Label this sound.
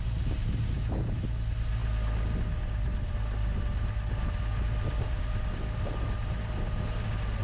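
engine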